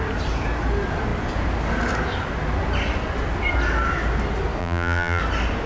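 Outdoor birds calling over and over, short harsh calls about once a second, over a steady low rumble.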